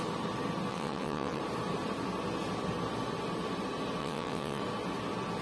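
Steady background room noise: an even hiss with a faint, steady high hum running through it, and no distinct events.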